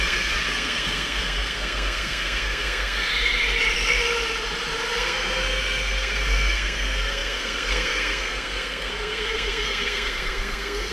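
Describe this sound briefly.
Electric go-kart motor whining.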